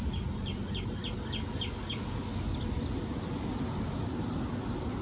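A songbird singing a run of short, down-slurred whistled notes, about three a second, that pauses and starts again about three seconds in, over a steady low rumble.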